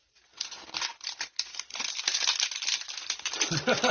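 Plastic wrapper of a Mosaic football cello pack crinkling and tearing as gloved hands rip it open: a dense run of quick crackles starting about half a second in.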